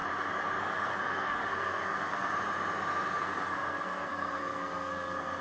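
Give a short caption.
Aerocruiser SA-1100 hovercraft running steadily across open water.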